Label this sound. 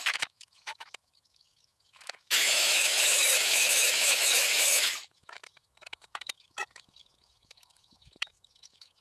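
power tool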